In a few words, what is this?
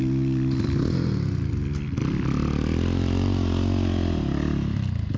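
motorcycle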